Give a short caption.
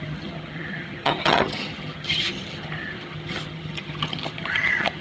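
Crows cawing several times.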